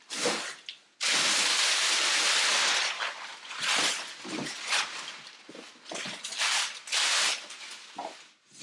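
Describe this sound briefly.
A parcel being opened by hand: packaging rustling and crinkling.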